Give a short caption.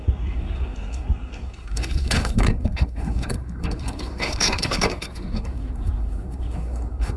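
Clicks, knocks and light rattling from handling a charcoal smoker's metal grill grate and the smoked mackerel on it.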